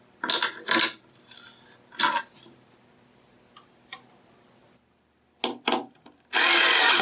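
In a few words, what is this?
drill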